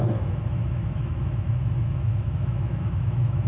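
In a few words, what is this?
hum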